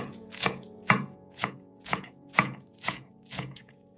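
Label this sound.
knife chopping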